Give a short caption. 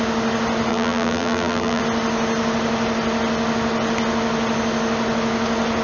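Heavy rain falling on standing floodwater: a steady hiss with a steady low hum underneath.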